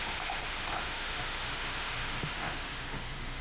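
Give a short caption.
Browned sugar, curry and oil sizzling and bubbling in a wide aluminium pot, with a steady hiss and scattered small pops. This is the browning stage for curry/stew chicken.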